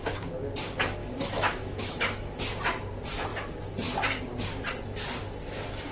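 Irregular light clicks and knocks, a few a second, over a steady low hum.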